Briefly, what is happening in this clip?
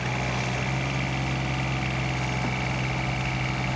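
Yanmar VIO 25 mini excavator's 3TNV76 three-cylinder diesel running steadily, its note shifting a few times as the boom and tracks are worked.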